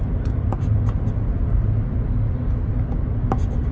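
Scratch-off lottery ticket being scratched with a chip-shaped scratcher tool: a light, steady scraping with a few small clicks, over a low steady hum.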